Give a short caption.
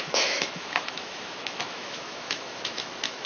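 Month-old puppies scuffling in play on carpet: irregular small clicks and ticks.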